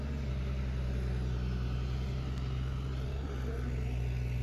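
Diesel engine of a JCB JS205 LC tracked excavator running steadily as it digs and swings a bucket of soil: a constant low drone.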